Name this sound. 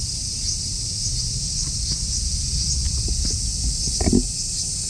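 insects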